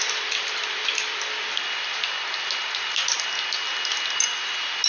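Beaten egg mixture poured into a hot oiled skillet: a faint sizzle with scattered light crackles and pops, and one sharper click near the end.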